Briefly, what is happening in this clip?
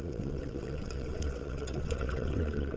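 Steady, low, muffled rumble of moving water.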